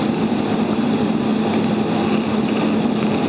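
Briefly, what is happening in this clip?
TIG welding arc brazing a crack in cast iron with bronze filler rod, the braze just beginning to melt into the joint: a steady, even buzzing hum that runs without a break.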